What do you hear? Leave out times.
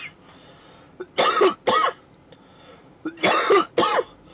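A man coughing hard in four fits of paired coughs, the first fit quieter and the rest loud. It is the cough from vapor of a freshly taken dab of cannabis shatter burning in the throat.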